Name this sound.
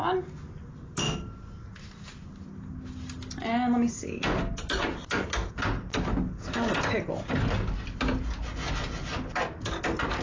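power tool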